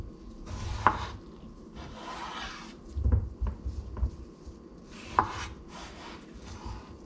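Chef's knife slicing peeled raw potatoes and knocking on a wooden cutting board, with two sharp knocks, about a second in and again some four seconds later.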